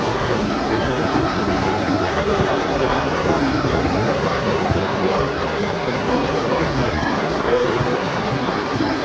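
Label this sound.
river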